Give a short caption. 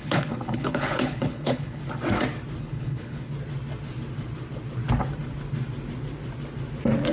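Glass kitchenware and other newly bought items clicking and knocking as they are handled and set down on a table, over a steady low hum.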